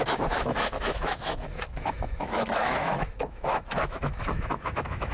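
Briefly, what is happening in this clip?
Small plastic spreader scraping and rubbing over a Duradek vinyl deck membrane in many quick, short strokes, smoothing the glued sheet onto the wall to push out air pockets and wrinkles.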